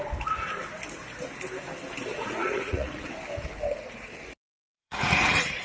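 Indistinct background chatter of people in a hall. About four seconds in it cuts to silence for half a second, then comes back louder.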